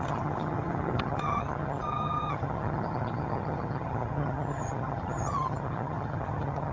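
Young Airedale Terrier puppies giving a few short, high whimpers, over a steady low background rumble.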